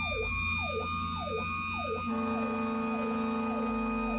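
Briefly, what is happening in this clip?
Fire engine sirens on an emergency run.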